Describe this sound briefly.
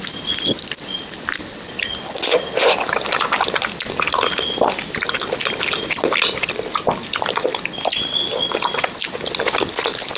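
Close-up eating by hand: fingers squishing and mixing rice with dal and mashed potato on a plate, with wet chewing and many small irregular clicks and crackles.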